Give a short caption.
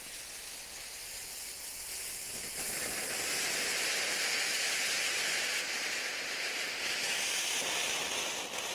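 Three Cyber Crackling cone fountains burning together, spraying sparks with a steady hiss and dense crackle.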